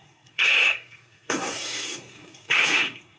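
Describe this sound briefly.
Metal spoon scraping across a kadhai in four strokes, scooping out freshly roasted peanuts.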